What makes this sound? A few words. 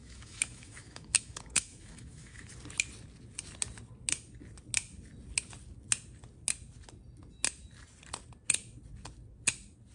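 transmission governor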